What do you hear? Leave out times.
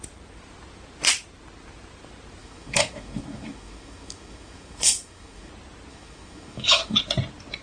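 LEGO pieces clicking and snapping together as they are handled and pressed into place. There are scattered small clicks and rattles, with a few sharp snaps spread through.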